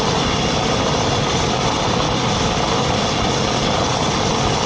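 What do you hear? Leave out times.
Steady, even background hiss with a faint hum underneath, unchanging throughout, with no distinct clicks or other events.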